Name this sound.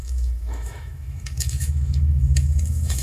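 kitten claws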